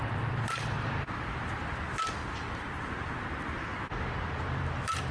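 A fastpitch softball bat striking the ball three times, each a sharp crack with a short ringing ping; the second and third hits are the loudest.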